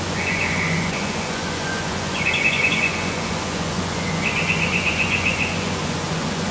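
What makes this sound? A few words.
bird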